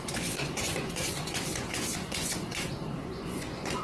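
A deck of tarot cards being shuffled by hand: a soft, irregular run of card clicks and slides that thins out after about three seconds.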